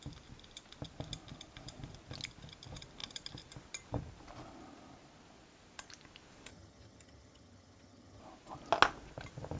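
Small metallic clicks and taps of brass dowel feet being screwed into a brass clock bezel ring with a small screwdriver. Near the end come two louder knocks, as the ring and the screwdriver are set down on the bench.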